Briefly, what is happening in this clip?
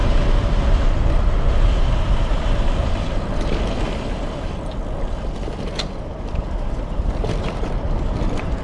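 Bicycle riding along an asphalt path.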